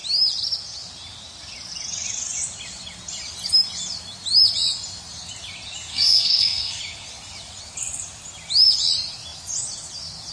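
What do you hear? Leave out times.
Birds calling.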